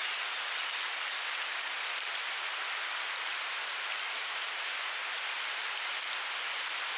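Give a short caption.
Steady rush of flowing river water.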